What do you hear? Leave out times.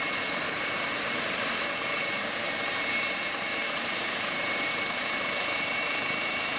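Eurocopter EC135 helicopter running on the ground with its twin turbines and rotor turning: a steady turbine whine over rotor and engine noise, with no change in pitch or level.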